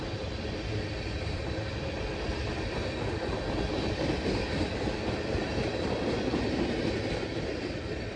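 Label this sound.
freight train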